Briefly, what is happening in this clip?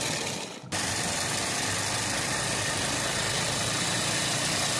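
Sewing machine running steadily at speed.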